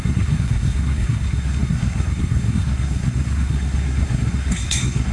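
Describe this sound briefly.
Triumph Thruxton RS 1200 cc parallel-twin running through a Scorpion full header and Arrow slip-on silencer with carbon end cap, idling steadily.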